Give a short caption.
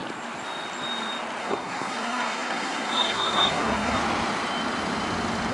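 City street traffic: vehicles running and passing in a steady wash of road noise.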